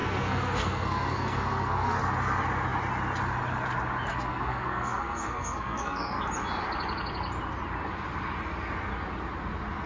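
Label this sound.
outdoor ambience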